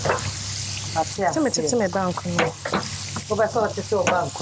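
Food sizzling in a hot pan on the stove, stirred with a wooden spatula. A voice carries on over the frying through most of it.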